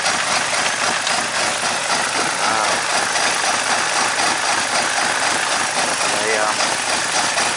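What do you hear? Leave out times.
BMW 318's four-cylinder engine running steadily with its oil filler cap off. Water fed into the engine has turned the oil into froth, which churns in the open filler neck.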